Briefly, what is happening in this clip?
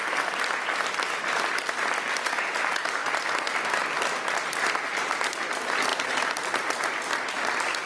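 Audience applauding: many people clapping steadily and evenly.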